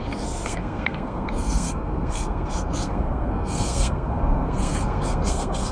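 Aerosol spray paint can hissing in a string of short bursts of varying length, over a steady low rumble.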